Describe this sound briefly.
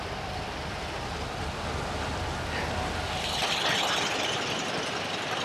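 Diesel engine of a crawler crane running steadily, a low drone.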